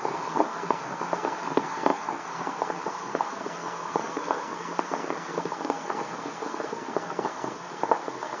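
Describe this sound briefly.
Water heating over small gas burners in a stovetop moka pot and a metal pot.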